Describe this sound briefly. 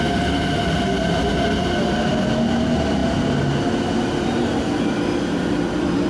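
Electric commuter train pulling into the platform alongside and slowing to a stop.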